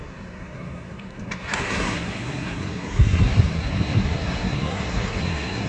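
Wind rumbling and buffeting on the microphone, growing louder and gustier a little over halfway through, with a brief rustling noise about one and a half seconds in.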